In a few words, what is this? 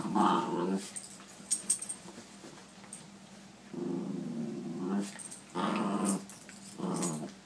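puppy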